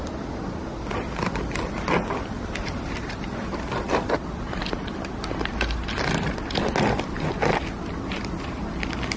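A serrated bread knife sawing through a crusty baguette sandwich: irregular crunchy, crackling strokes of the crust breaking, mixed with parchment paper rustling, and a sharp click about one and a half seconds in.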